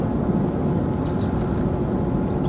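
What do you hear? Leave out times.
A steady low rumble with a faint even hum.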